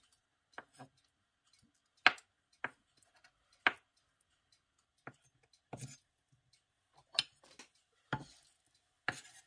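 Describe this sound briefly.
Kitchen knife slicing a block of tofu on a wooden cutting board.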